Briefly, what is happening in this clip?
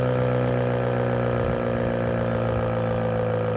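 ASC T-128 outdoor warning siren winding down after its Full Alert test, its tone sliding slowly lower in pitch and fading away. Crickets chirp faintly as it dies down.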